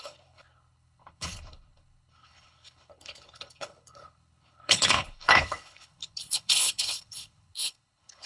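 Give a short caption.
Small rusty steel parts of a WW2 British spike bayonet being picked at with a metal pick, handled and set down on a wooden workbench: irregular metallic clicks, scrapes and clinks.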